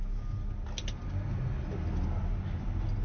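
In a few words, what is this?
wheel loader engine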